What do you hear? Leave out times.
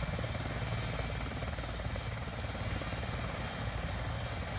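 Sikorsky S-64 Skycrane heavy-lift helicopter running and lifting off: a steady high turbine whine over the low rumble of the rotor.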